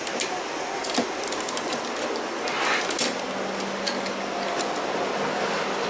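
Hard plastic parts of a Seven Sword model kit clicking and tapping together as the swords are handled and pushed onto the model: scattered light clicks, one sharper than the rest a little over two and a half seconds in.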